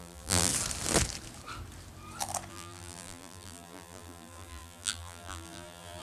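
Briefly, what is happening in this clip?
A person biting into and chewing fresh strawberries close to the microphone.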